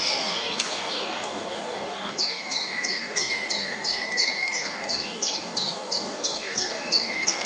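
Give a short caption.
Woodland songbirds singing: several short high phrases.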